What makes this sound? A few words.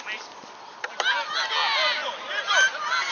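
shouting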